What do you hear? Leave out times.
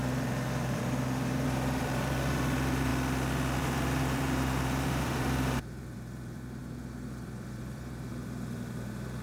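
Ditch Witch riding trencher's engine running steadily, heard close up from the operator's seat.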